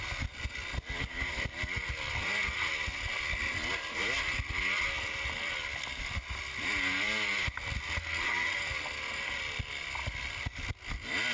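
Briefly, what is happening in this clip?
KTM enduro dirt bike engine revving up and down as it is ridden over rough ground, with frequent knocks and rattles from the bike.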